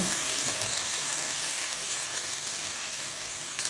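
Chicken and spice masala frying in hot oil in a pan: a steady sizzling hiss that slowly grows quieter.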